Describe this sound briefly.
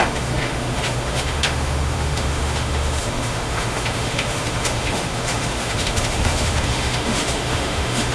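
Small clicks and light scraping of fingers tightening a fuse holder's nut on the back of a thin sheet-metal panel.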